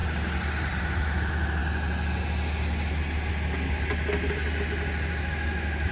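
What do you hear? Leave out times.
Steady low droning hum of machinery or traffic under a continuous outdoor background noise.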